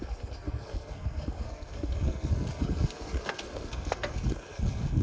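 Wind buffeting the microphone of a helmet-mounted camera on a mountain bike ridden over loose sand, a gusty low rumble. A few sharp clicks come a little past the middle.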